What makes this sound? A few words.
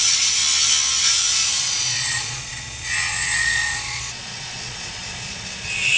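wood lathe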